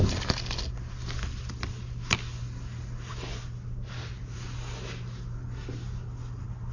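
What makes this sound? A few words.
plastic bag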